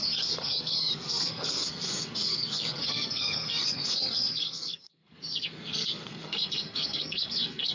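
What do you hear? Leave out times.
Small prinia (prenjak/ciblek) calls, most likely a lure recording played to draw the birds in. They come as a dense, fast run of high chirps and trills.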